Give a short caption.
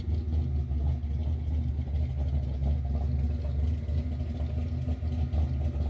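Chevrolet 468 cubic-inch big-block V8 idling steadily with a choppy, lopey cam idle, running with its paper air-breather elements removed so it no longer chokes and stalls.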